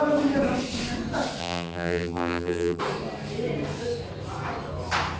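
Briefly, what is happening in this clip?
Murmured talk of onlookers in a large hall, broken by a few sharp clicks of a pool cue striking the cue ball and billiard balls colliding.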